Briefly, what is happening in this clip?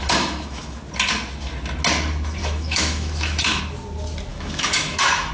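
A dozen or so irregular sharp metallic clicks and clinks as the autoclave's lid nuts are worked and tightened to close the cover, over a low steady hum.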